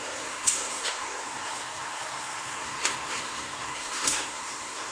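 Small DC air compressor running steadily with a constant whine, supplying air to a pneumatic arm exoskeleton. Two brief sharp sounds cut in, one under a second in and one just after four seconds.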